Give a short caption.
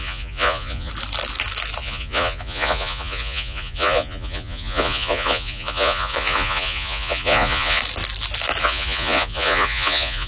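Pink fizz slime packed with snow, squeezed and stretched by hand, giving a dense, irregular run of crunchy, crackling, fizzing pops.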